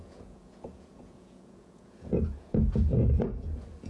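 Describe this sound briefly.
Hands handling an aluminium soda can on a wooden table: knocks and rubbing as it is gripped.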